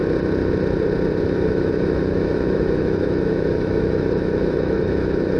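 Steady, unchanging engine-like drone, loudest in the low-middle range, with a few constant thin tones above it.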